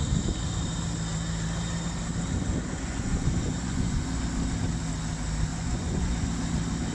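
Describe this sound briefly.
Rover 3.5-litre V8 with an Edelbrock 500 carburettor idling through a Steve Parker conversion exhaust, a steady low note.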